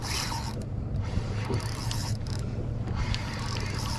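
Fishing reel being cranked to bring in a hooked bluefish, its gears whirring and clicking, over a steady low hum.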